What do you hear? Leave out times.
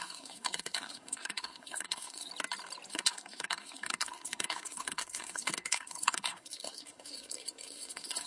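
Steel being worked by hand in a bench vise.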